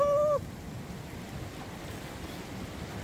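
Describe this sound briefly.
Fast-flowing river water rushing steadily, with splashing from a person swimming in it and wind on the microphone.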